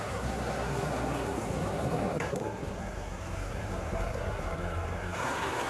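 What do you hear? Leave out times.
City street traffic: trucks, a bus and cars running and passing, a steady low engine rumble that swells and fades as heavier vehicles go by.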